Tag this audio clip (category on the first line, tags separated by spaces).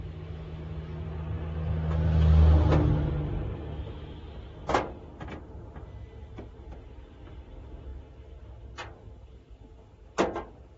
Soundscapes > Urban
belgium car car-interior car-roof cars-passing dripping drips drops falling field-recording iphone-13-mini metal metallic rain raindrops raining rooftop steel traffic water